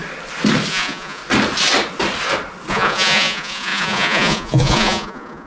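Scuffing, crunching footsteps and shuffling on a grit-covered concrete floor in a small concrete room, with a few sharp knocks among them, one about half a second in and another about four and a half seconds in.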